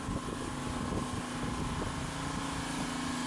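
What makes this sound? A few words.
crane engine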